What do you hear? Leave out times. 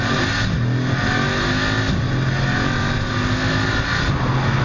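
Bugatti Chiron's quad-turbocharged 8-litre W16 engine accelerating hard. Its pitch climbs and breaks several times as it pulls through the gears.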